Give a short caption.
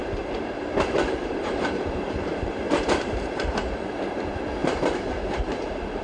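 Train running over jointed rails.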